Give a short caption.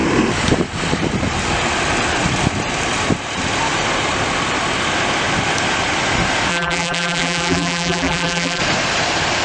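Fire engine's diesel engine running steadily as it drives the pump for the hose lines, a loud constant drone.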